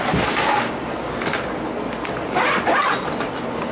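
Condor Modgear Ultimate Carbine Case, a padded fabric rifle case, being handled and flipped over on a table: its fabric rustles and scrapes in two longer bursts, at the start and about three-quarters of the way in, with a few light clicks from its buckles and clips in between.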